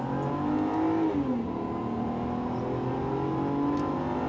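Volvo XC60 T6's turbocharged 3.0-litre inline-six at full throttle, heard from inside the cabin, with the engine note rising under hard acceleration. About a second in, the six-speed automatic shifts up: the pitch drops sharply, then climbs again.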